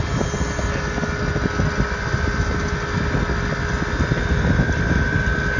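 Air-cooled refrigeration condensing unit running: compressor hum and condenser fan air rushing past the microphone, with a steady high whine that grows louder about four and a half seconds in. The system is running low on R-422B refrigerant while being charged.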